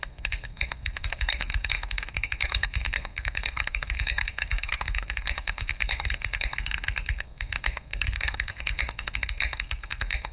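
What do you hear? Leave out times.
Fast typing on a Keychron Q9, a 40% mechanical keyboard with an aluminium case, metal plate and double gasket mount, at about 95 words a minute.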